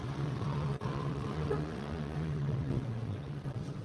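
Outdoor road traffic with a steady low engine hum and wind rushing on the microphone. A short high blip sounds about one and a half seconds in.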